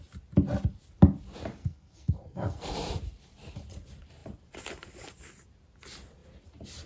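Unofficial Lego-brick Rubik's-style cube being turned by hand: plastic layers clacking and scraping as they twist, with a few sharp clacks and one longer scrape in the first half, then quieter clicks.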